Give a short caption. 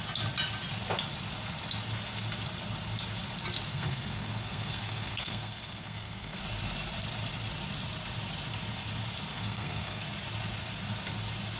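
Kabocha pumpkin wedges frying in oil in a pan: a faint, steady sizzle with scattered sharp clicks as metal tongs turn the wedges.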